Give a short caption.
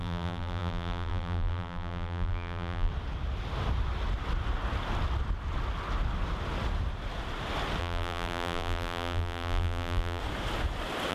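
Rushing floodwater with heavy wind buffeting the microphone.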